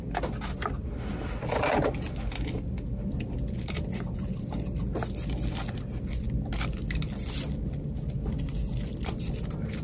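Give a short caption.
Irregular crinkling and tearing from something being handled.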